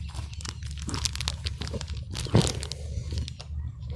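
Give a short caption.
Close, irregular crackling and rustling from the phone being handled and moved about.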